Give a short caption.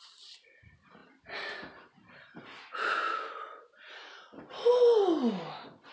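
A woman breathing hard and gasping, out of breath just after holding a plank.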